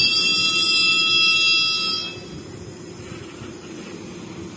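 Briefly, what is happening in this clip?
Tank wagons of a train being shunted, rolling slowly.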